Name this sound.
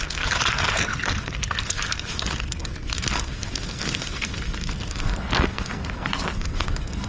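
water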